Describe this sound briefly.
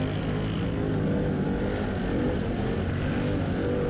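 ATV engine running and revving, its pitch rising and falling repeatedly as the throttle is worked.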